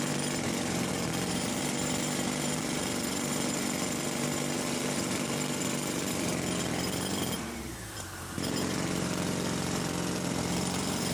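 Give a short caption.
Pneumatic jackhammer running with a loud, steady hammering.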